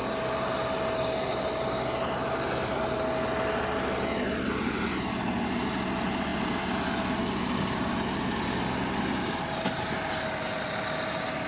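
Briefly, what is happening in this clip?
Massey Ferguson 241 tractor's three-cylinder diesel engine running steadily while hauling a heavy load.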